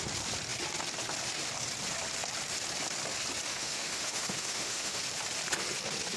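Hail mixed with heavy rain falling on a yard, a dense steady hiss of many small impacts, with one sharper crack of a stone striking close by about five and a half seconds in.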